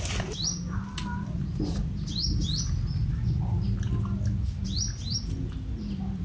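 A small bird chirping: a quick pair of short rising chirps, repeated every two to three seconds, over a faint steady background.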